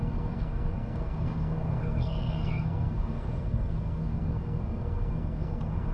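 Steady low machine hum from a running motor, unchanging throughout, with a short high chirp about two seconds in.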